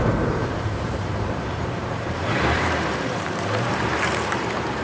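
A car's engine running with a steady low hum, then a broader rush of road and tyre noise coming up about halfway through as the car drives.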